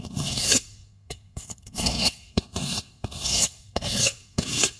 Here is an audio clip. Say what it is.
Sound effects > Objects / House appliances
Nakiri Knife sharpening 01
Subject : Sharpening a knife with a old laguiole sharpening stone (somewhat "knife blade" shaped itself.) Date YMD : 2025 July 20 Location : In a kitchen. Sennheiser MKE600 P48, no filter. Weather : Processing : Trimmed in Audacity. Notes : Recorded for Dare2025-09 Metal Friction series of dares.